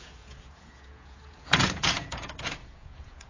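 Wooden shed door being pushed shut, a cluster of loud bangs and rattles of the boards about one and a half seconds in.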